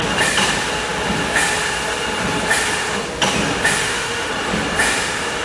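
Metallic clanks repeating at a regular pace of roughly one a second, with a few extra strikes in between. Each one rings briefly.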